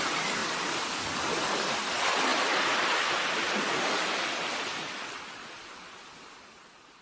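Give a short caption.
Ocean surf.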